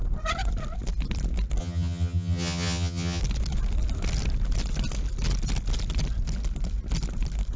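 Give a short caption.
Footsteps crunching over loose stones and dry ground at a walking pace, with steady wind rumble on the microphone.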